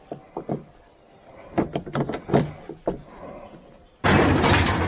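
Scattered light clicks and knocks from hands working on a vintage snowmobile's cowl. About four seconds in comes a loud, sudden rush of noise that lasts over a second.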